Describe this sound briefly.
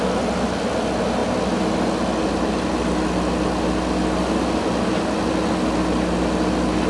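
Diesel engine of a JCB 3DX backhoe loader running steadily while the backhoe arm digs soil, an even, unbroken drone.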